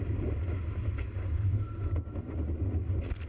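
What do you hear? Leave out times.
Sea water against a surfboard, heard at a camera on the board's nose.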